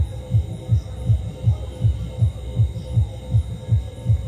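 An insect calling from the mouth of its burrow in the soil at night: a low throbbing pulse repeated steadily, about three times a second.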